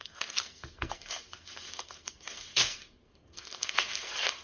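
Small plastic bags of diamond painting drills crinkling as they are handled and cut from a strip with scissors, with one louder crackle about three seconds in.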